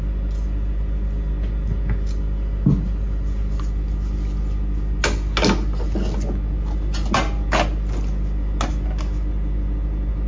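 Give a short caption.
A few light clicks and knocks as the cup, scale and timer are handled.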